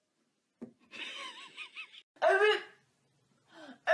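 Short bursts of a woman's high-pitched voice and laughter, starting about a second in, the loudest burst about halfway through and another near the end.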